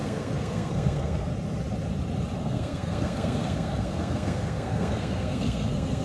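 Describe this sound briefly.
Ocean surf breaking over lava-rock boulders.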